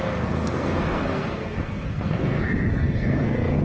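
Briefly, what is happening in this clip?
A V8 BMW E30 Compact and a Mitsubishi Lancer Evo VIII racing around a tight kart circuit, their engines revving up and down through the corners.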